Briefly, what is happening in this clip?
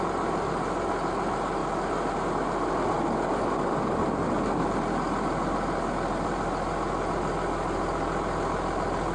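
Diesel railmotor engines idling steadily while the two-car set stands still.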